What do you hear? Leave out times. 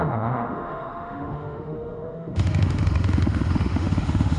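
Classic American cars' engines pulling away one after another: the first runs steadily at low pitch.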